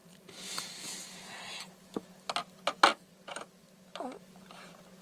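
Small hard plastic Nendoroid figure parts being handled. There is a short rustle, then a run of sharp clicks and taps, the loudest about three seconds in.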